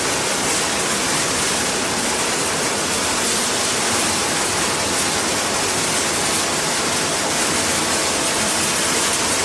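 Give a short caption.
Plastic colour-sorting machine running: a loud, steady rushing hiss with no distinct knocks or tones.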